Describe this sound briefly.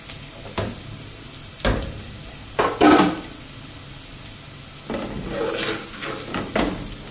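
Grated seasoning frying in hot oil in a metal saucepan.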